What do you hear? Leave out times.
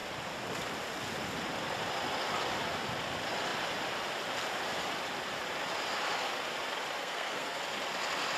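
Mercedes-Benz Unimog U 4023's four-cylinder diesel engine running at low revs as the truck crawls through a rocky mountain stream, over the steady rush of the water.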